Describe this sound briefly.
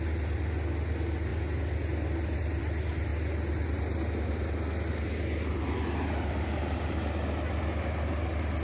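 Tractor-driven wheat thresher running steadily, with the tractor engine's low hum under the rush of the threshing drum and straw blower as sheaves are fed in. The crop is damp, unripe wheat.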